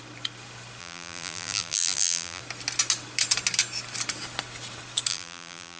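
Irregular metallic clicks and clinks from a steel-and-brass clock movement being handled and turned over in the hands. The loudest clinks come about one and a half seconds in, and the clicking thins out near the end.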